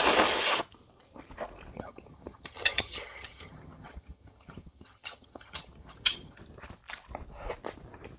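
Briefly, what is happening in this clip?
Close-up eating sounds.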